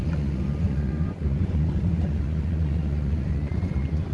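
Steady low rumble of motorboats running on open water, with wind buffeting the microphone.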